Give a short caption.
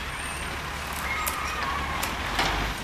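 Hand pruning shears snipping apricot twigs, a few sharp clicks spread apart.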